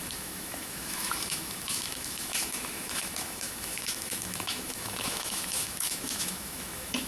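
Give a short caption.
Foil candy wrapper crinkling and crackling as it is unwrapped by hand.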